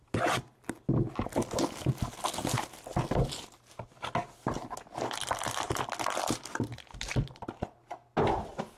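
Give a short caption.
Trading-card packaging being torn open and crinkled by hand.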